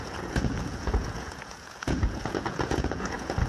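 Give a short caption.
Fireworks display: aerial shells bursting in a rapid, unbroken string of sharp bangs over steady crackling.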